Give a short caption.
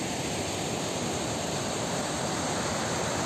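Water overflowing a dam's spillway: a loud, steady rush of falling water.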